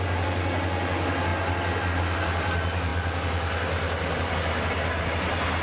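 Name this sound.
freight train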